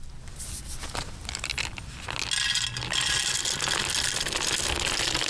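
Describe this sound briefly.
Shelled peanuts poured from a plastic jar into a tube bird feeder.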